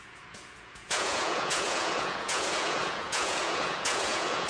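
Glock 26 subcompact 9mm pistol firing a steady string of about six shots, roughly 0.7 s apart, beginning about a second in. The level stays loud between shots, with the range's echo filling each gap.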